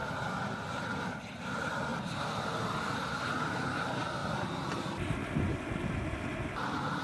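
Propane torches burning steadily with a continuous roar as they singe the hair off a whole carcass. The sound shifts abruptly a few times.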